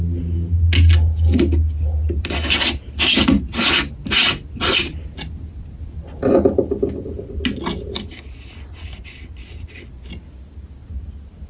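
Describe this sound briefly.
Metal coffee distributor turned on a filled espresso portafilter basket.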